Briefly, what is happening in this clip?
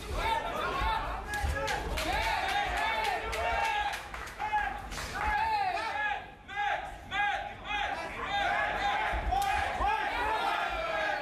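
Many voices shouting over one another, a fight crowd and cornermen yelling at the fighters, with occasional sharp thuds from the bout in the cage.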